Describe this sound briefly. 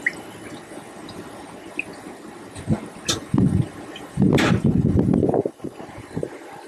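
Apple cider vinegar glugging and splashing as it is poured from a plastic jug into the filler opening of an empty Harley Sportster fuel tank.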